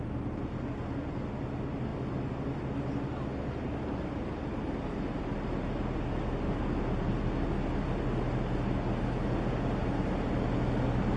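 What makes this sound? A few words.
ship engine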